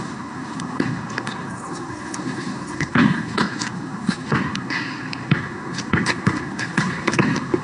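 Basketball being dribbled on a hard court, about ten separate bounces at an uneven pace. The loudest bounce comes about three seconds in.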